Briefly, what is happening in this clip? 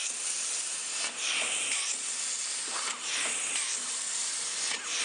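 Plasma cutter arc hissing as the torch cuts rows of small holes in stainless steel sheet.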